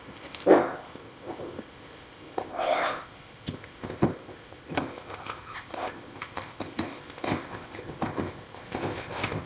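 Cardboard trading-card blaster box being handled and opened with nitrile-gloved hands: quiet rubbing and scraping of cardboard with many small clicks, and a sharper knock about half a second in.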